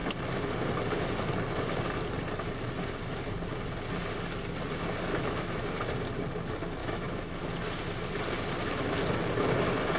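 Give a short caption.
Torrential hurricane rain hitting a car's roof and windshield, heard from inside the car.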